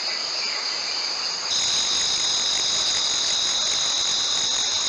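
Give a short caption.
Loud, steady chorus of jungle insects, several shrill tones held without a break.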